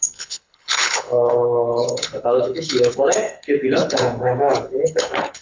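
Small loose metal engine parts, bolts and washers, clinking sharply as they are handled and set down, with a man's voice talking over most of it.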